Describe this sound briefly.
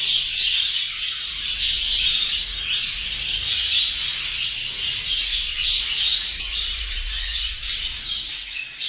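Large flock of budgerigars chattering and warbling all at once: a steady, dense, high-pitched din of many birds.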